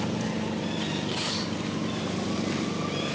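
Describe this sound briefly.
A motor engine running steadily with a low hum.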